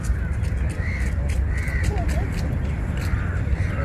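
Crows cawing a few times over a steady low rumble.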